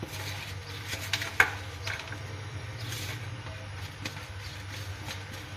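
Spoon stirring dry gram flour and spices in a ceramic plate: light scrapes and a few clicks of the spoon against the plate, the sharpest about one and a half seconds in, over a low steady hum.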